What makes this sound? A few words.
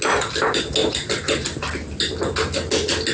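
cutlery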